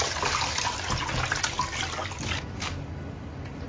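Hands swishing and rubbing leafy greens in a plastic basin of water, with splashing and dripping; it stops about two and a half seconds in.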